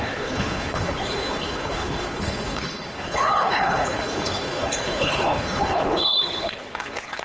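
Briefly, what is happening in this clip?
Indoor volleyball rally with players shouting and calling.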